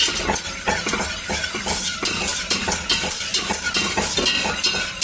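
Wire whisk stirring coconut milk and condensed milk in a metal cooking pot, its wires scraping and clicking against the pot in quick repeated strokes.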